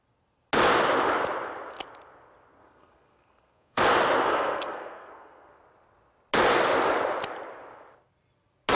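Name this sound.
revolver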